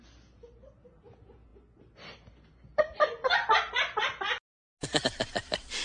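A person laughing in a run of short bursts. The sound cuts off abruptly about four and a half seconds in, and other noises follow.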